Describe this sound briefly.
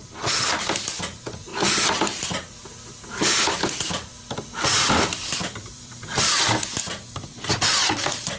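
Automatic hinge screwdriving machine cycling repeatedly, driving screws.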